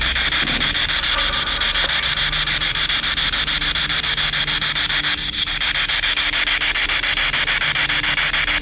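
Handheld spirit box radio scanning through stations: a steady rush of static, chopped up rapidly and evenly as it sweeps.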